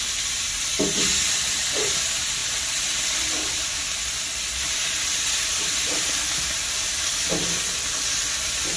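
Red grouper fillets sizzling steadily on the grate of a hot lump-charcoal grill.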